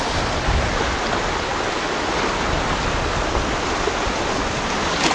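Steady wash of waves on the shore, with wind rumbling on the microphone.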